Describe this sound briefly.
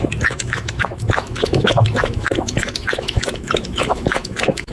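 Small dog eating rice from a bowl, lapping and chewing.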